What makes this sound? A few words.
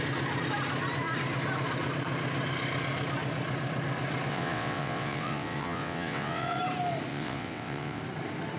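train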